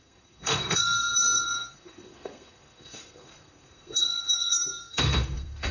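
A small bell hung on a shop door rings in a few quick strokes as the door is pushed open with a knock. A few seconds later it rings again and the door shuts with a heavy thump.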